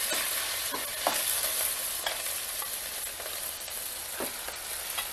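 Ground beef sizzling as it starts to fry in hot oil in an enamel pot, with a metal spoon scraping and tapping as the meat is scooped in from a glass bowl and stirred, a few separate clinks scattered through.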